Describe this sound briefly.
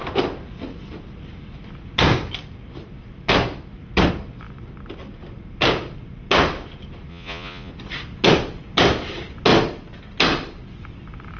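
Hammer blows fastening stone-look cladding panels to a sheathed wall: about ten sharp knocks at uneven intervals, some in quick pairs.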